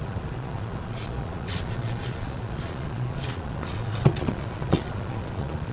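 Small plastic Lego pieces clicking and scraping as fingers pick through a loose pile on a wooden tabletop: a scatter of light clicks, the two sharpest a little past the middle.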